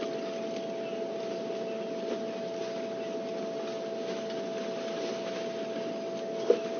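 Steady mechanical hum holding one constant tone, with a single sharp knock about six and a half seconds in.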